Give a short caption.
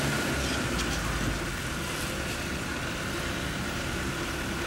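Car engine running at low speed in slow town traffic.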